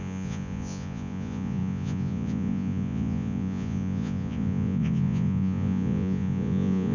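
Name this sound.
vehicle engine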